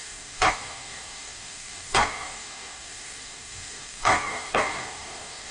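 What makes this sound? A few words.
pistol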